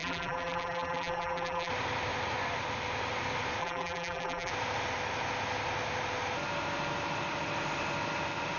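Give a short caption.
Fire trucks running steadily with a few held tones over engine noise.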